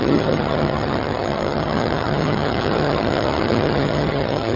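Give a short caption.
Ocean surf washing and breaking along a beach, with wind buffeting the phone's microphone.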